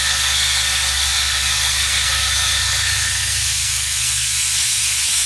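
Steady hiss of a vacuum brake bleeder drawing fluid, over a low steady hum from the ABS pump running under a scan-tool output test to bleed the ABS unit. A faint high whine fades out about halfway through.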